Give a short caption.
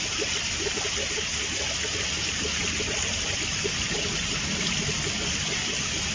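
Small rock-ledge pond waterfall trickling and splashing steadily into an open patch of a frozen pond, running on the low flow of a 3000-gallon-per-hour submersible pump.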